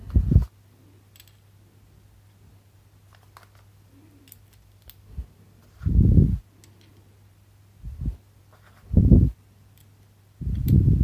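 Hands handling the metal planet-gear carrier and hammer assembly of a cordless impact wrench: faint small clicks of steel parts, with several dull low thumps of handling noise spread through.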